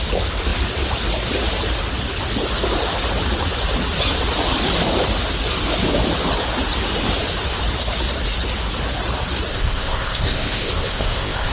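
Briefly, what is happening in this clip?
Small waves lapping irregularly at a lake shore over a steady rush of wind.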